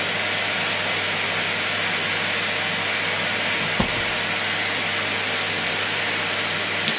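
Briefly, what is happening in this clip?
Numatic Henry 160 cylinder vacuum cleaner running.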